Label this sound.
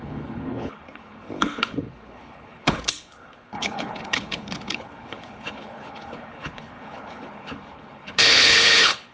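drill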